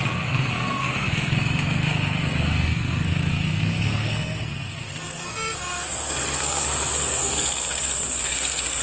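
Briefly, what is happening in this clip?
Heavy Hino diesel trucks labouring steadily uphill as they pass close by, engines droning under load.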